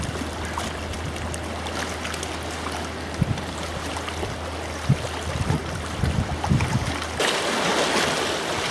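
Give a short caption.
Choppy lake water lapping and splashing in a steady wash.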